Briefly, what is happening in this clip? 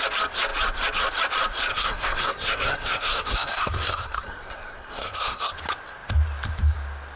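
Hand saw cutting through a green, bark-covered wooden pole in fast, even back-and-forth strokes.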